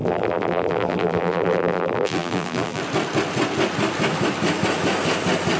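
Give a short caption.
Steam locomotive C12 66, a JNR Class C12 tank engine: a hiss of steam.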